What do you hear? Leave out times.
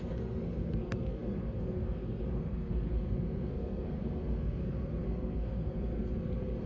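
Cabin noise of an Airbus A320-family jet taxiing.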